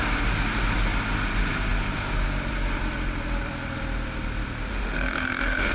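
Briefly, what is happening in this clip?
Quad bike engine running under way, its revs rising and falling through the gears.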